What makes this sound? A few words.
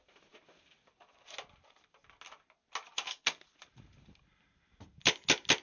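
paintball marker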